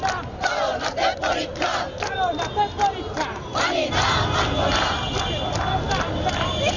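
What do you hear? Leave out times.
A crowd of protesters chanting slogans together, many voices shouting in unison.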